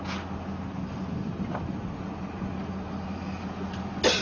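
Engine running with a steady low hum under a rushing noise, and a sharp knock near the end.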